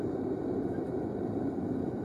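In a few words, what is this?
gas burner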